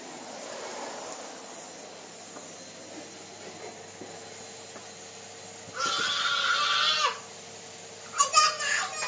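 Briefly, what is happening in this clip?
Numatic Henry vacuum cleaner running with a steady whine as its floor nozzle and wand are worked over carpet.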